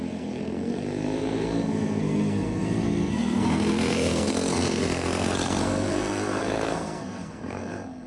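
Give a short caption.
Race karts' small engines running hard at racing speed around a short oval.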